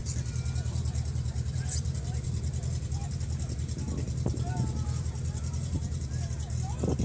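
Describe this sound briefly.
A vehicle engine idling steadily, a low even hum.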